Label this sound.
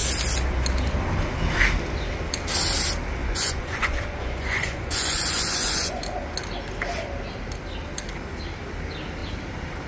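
spray paint can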